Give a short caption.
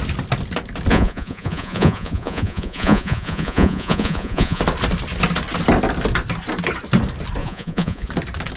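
Steady wind and water noise on a small open boat.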